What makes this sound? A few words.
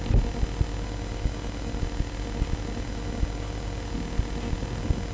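hum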